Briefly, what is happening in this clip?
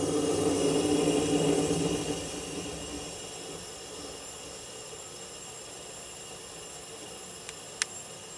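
Vintage Westinghouse 5,000 BTU window air conditioner running, its compressor, which the owner takes for a reciprocating type, humming steadily along with the fan.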